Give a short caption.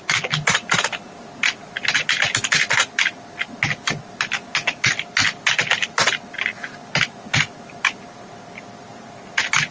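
Typing on a Compaq computer keyboard: rapid runs of key clicks in bursts.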